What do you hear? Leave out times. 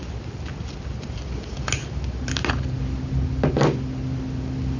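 Plastic character-shaped lip balm container being twisted and pulled open by hand: a few sharp clicks and snaps of the plastic.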